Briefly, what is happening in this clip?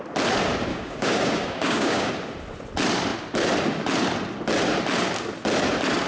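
A Magnum WCKD SIX 'KAN' fireworks cake, 20 shots from 25 mm tubes, firing.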